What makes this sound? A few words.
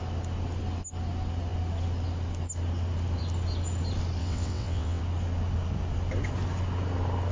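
traffic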